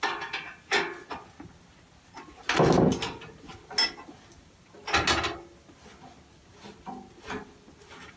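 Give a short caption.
Irregular metallic knocks and clatters of hand tools and parts as the handlebars are unbolted from a 1953 Gravely Model L walk-behind tractor.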